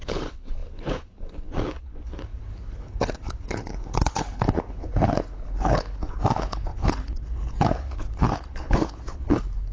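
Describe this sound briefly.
Close-miked crunching of frozen matcha ice: a fast, unbroken run of crisp bites and chewing.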